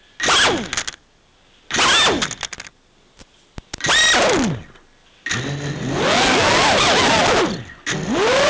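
Brushless motors of an FPV whoop drone spinning up in short bursts, each a whine that sweeps up and then falls away, about four times with quiet gaps between: crash-flip (turtle mode) attempts to turn the upturned quad over. Near the end the motors spin up again and hold a steady whine.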